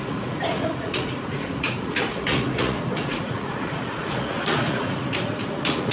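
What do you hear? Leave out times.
Metal spatulas scraping and tapping on the frozen steel plate of a rolled ice cream machine as chocolate ice cream is spread and chopped across it, in irregular scrapes and clicks with a few louder strokes, over a steady low hum.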